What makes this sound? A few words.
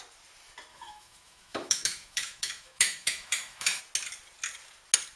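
spoon stirring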